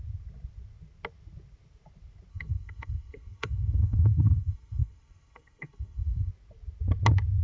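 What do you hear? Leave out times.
Rain storm on a trail camera: scattered sharp taps of raindrops on the camera housing over repeated surges of low, buffeting rumble.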